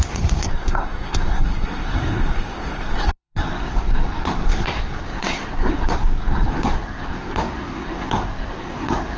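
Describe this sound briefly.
Blacksmith's hand hammer striking a red-hot steel knife blank, forged from bearing steel, on an anvil block.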